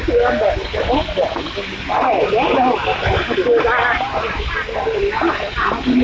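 Indistinct talking in the background, with voices that come and go but no clear words.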